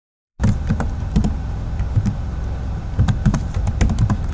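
Computer keyboard typing: quick, irregular key clicks over a low steady hum, starting after about a second of silence.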